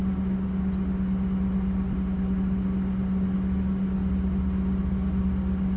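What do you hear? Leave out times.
A steady low machine hum.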